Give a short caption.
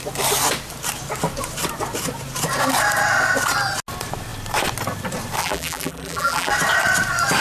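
Roosters crowing several times, over short sharp taps of a knife slicing eggplant on a wooden chopping board.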